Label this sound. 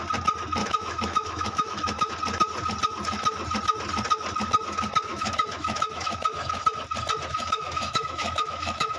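diesel engine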